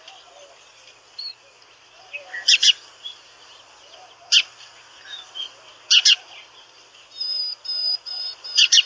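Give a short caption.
House sparrow chirping.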